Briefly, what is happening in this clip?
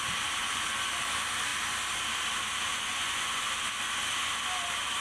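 Band sawmill blade cutting through a teak log.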